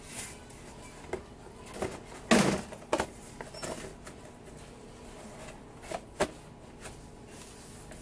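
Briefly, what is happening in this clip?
Scattered knocks and clicks of a person stepping up onto a step ladder and down again.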